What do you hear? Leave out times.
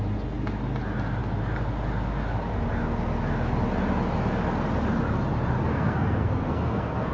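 Street traffic.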